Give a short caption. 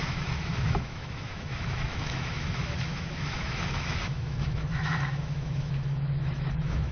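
Maxi racing trimaran sailing at speed: a continuous rush of water and wind on the microphone over a steady low hum.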